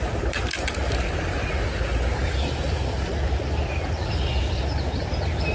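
Two or three sharp clicks from the fishing rod and spinning reel about half a second in, just after a cast, over a steady low rumble. Faint bird chirps come in around the middle.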